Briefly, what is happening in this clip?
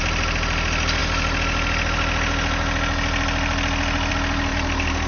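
John Deere 2025R compact tractor's three-cylinder diesel engine running steadily at low revs.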